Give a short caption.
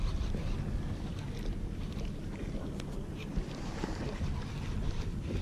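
Steady low rumble of wind buffeting the microphone on an open boat over the water, with a few faint ticks.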